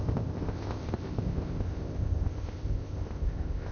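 Strong desert sandstorm wind gusting against the microphone, a loud, unsteady rumble that is heaviest in the low end.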